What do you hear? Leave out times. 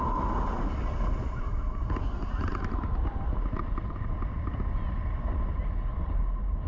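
Wind rushing over the microphone with the roar of a Bolliger & Mabillard floorless steel roller coaster train running along its track at speed.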